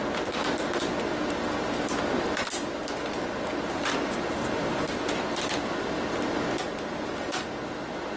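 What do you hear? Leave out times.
Irregular sharp plastic clicks and snaps as a Sony VAIO laptop's plastic casing is pressed and worked along its edge by hand, over a steady hum.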